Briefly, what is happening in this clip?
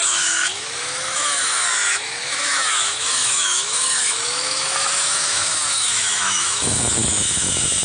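Angle grinder with a small abrasive disc running at high speed with a steady high whine, cutting a groove into the wooden blade of a cricket bat.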